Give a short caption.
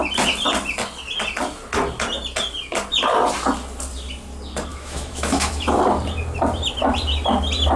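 Broody mother hens clucking in short, repeated calls, the food call to their chicks.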